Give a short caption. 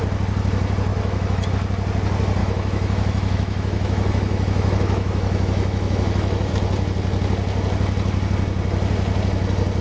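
Small engine of a ride-on 1/8-scale SOO Line F7A model locomotive running steadily as the train rolls along, a constant low hum with no change in pace.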